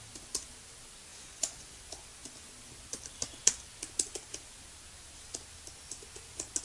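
Computer keyboard keys tapped in short, irregular runs while a command is typed, over a faint low hum.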